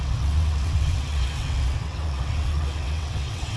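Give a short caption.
Heavy diesel engines running at a steady low rumble, with a faint high whine wavering above it.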